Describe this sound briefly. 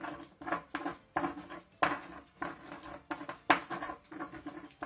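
Stone pestle grinding green chilli paste.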